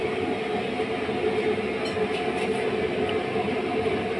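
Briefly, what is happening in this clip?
A steady mechanical hum with a held tone, with light clinks of dishes over it.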